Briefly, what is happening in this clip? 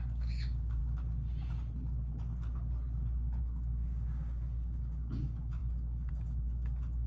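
Steady low room hum, with faint scattered clicks and rustles over it.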